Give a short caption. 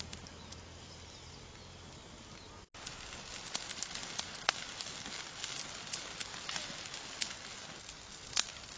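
Wood-ember cooking fire crackling, with frequent sharp pops over a steady hiss, under a pig's head roasting on a stick.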